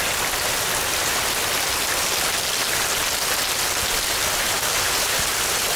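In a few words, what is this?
rain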